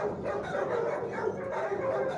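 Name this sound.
dogs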